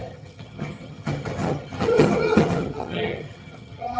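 Foam-padded swords and shields thudding against each other in a close sparring clash, with short shouts and calls from the fighters. A cluster of dull strikes about two seconds in is the loudest part.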